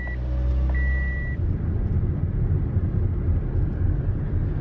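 Car engine idling just after starting, with two short high steady beeps from a dashboard warning chime in the first second and a half. Then the car is under way, with a low uneven rumble of engine and road noise.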